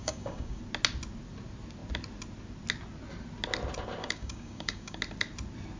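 Computer keyboard being typed on: separate keystrokes with uneven gaps, then a quicker run of several near the end.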